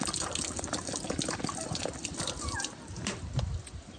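Water pouring from a plastic water bottle into a mouth and splashing and dribbling over the face, a rapid patter of drips and splashes. One sharp click comes a little past three seconds in, and then it goes quieter as the bottle runs empty.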